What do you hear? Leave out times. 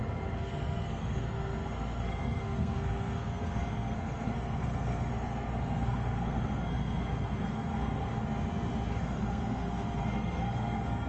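Škoda 30Tr SOR trolleybus standing idle, its electrical equipment giving a steady whine of several held tones over a low hum.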